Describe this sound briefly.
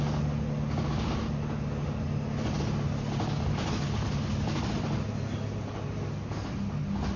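Single-deck bus engine and drivetrain heard from inside the passenger saloon while it drives, a steady low drone with scattered rattles and knocks from the body.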